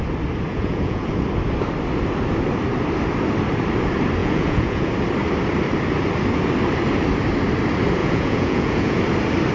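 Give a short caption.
Ocean surf breaking and washing over the shallows in a steady rush, with wind noise on the microphone.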